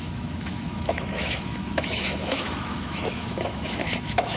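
Hands rubbing and pressing adhesive vinyl film down onto a plastic ATV fender, with a few small sharp ticks, about two of them standing out, over a steady low rumble of background noise.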